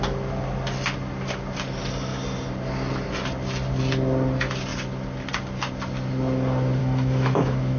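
Handling noise from a coil of clear plastic air hose being unwound: scattered clicks and rustles, with one sharp knock about three-quarters of the way through. A faint steady hum runs underneath.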